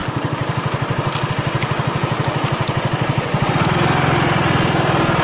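Motorcycle engine running at low road speed, a steady low pulsing exhaust beat that grows a little louder from about three and a half seconds in.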